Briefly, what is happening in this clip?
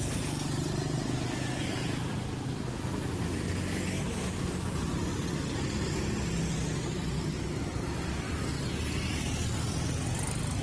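Steady road traffic: the engines of passing cars and motorcycles running together without a break.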